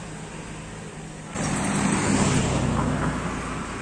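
Motor traffic: a steady low engine hum that swells suddenly about one and a half seconds in and eases off near the end, like a vehicle going by.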